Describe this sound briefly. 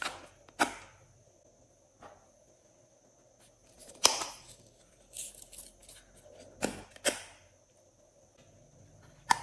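Small plastic compartment cases clicking open and shut and plastic sequins and charms rattling as they are tipped out onto slime. It comes as an irregular string of sharp clicks, snaps and crackles with short pauses between.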